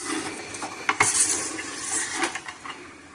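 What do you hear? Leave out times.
Cleaning rod with a patch being worked through an AR-15 barrel: metallic rattling and scraping in a few short bouts.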